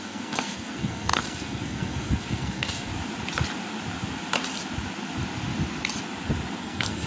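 Metal spoon stirring chopped fruit in a bowl, with irregular light clicks of the spoon against the bowl, over a steady background hiss.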